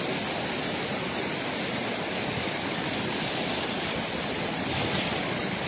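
The Bregalnica river, high and swollen after heavy rain, rushing steadily below a bridge, with no let-up or change.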